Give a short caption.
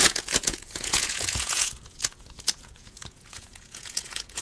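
Foil trading-card pack wrappers (2014 Panini Prizm football packs) being torn open and crinkled by hand, in several bursts of rustling and tearing with short pauses between.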